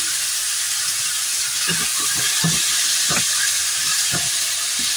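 Sliced fatty beef sizzling in a nonstick wok with cooking wine just poured in, a steady hiss. From about two seconds in, the spatula knocks and scrapes against the pan several times as the meat is stirred.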